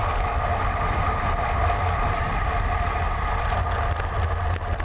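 Wind buffeting the microphone of a handlebar-mounted camera on a moving bicycle, a loud steady rumble with road noise and a constant hum over it.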